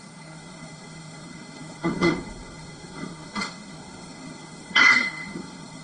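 Cookware being handled: pots and a lid knocked and set down, four clanks, the loudest about five seconds in with a short metallic ring. A steady low hum runs underneath.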